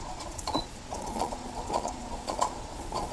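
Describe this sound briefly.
Electric household sewing machine stitching fabric in short runs, its motor rising in pitch as it speeds up, with the needle mechanism clicking.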